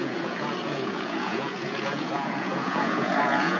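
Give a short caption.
Several motocross dirt bikes racing on a dirt track, their engines revving up and down continuously as they ride.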